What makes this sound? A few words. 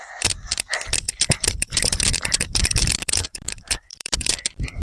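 rustling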